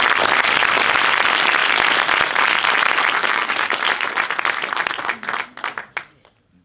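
Applause from many people clapping, thinning to a few last separate claps about six seconds in and then stopping.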